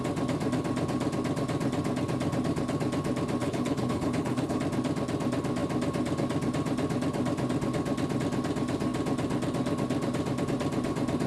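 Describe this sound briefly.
CNY portable computerised embroidery machine stitching a design: a fast, even clatter of needle strokes over a steady motor hum.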